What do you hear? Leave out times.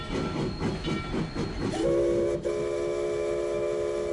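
Chime steam whistle of Rio Grande Southern No. 20, a 4-6-0 steam locomotive, sounding several notes at once in two blasts for a grade crossing.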